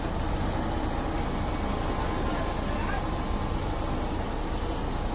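Steady outdoor background noise with a constant low rumble of vehicles, with no distinct events.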